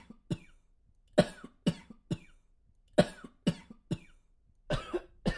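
A person coughing repeatedly in bouts of two or three short, sharp coughs, about ten in all. The cough is from a person reported to be COVID-19 positive.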